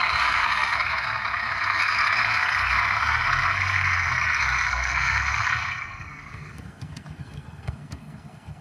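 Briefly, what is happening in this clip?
Model Class 37 diesel locomotive running along the layout track.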